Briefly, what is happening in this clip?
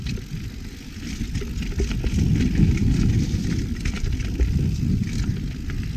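YT Capra mountain bike rolling fast down a rough, rooty dirt trail: a low rumble of tyres over dirt and roots, with sharp clattering knocks from impacts. The rumble swells and eases in waves.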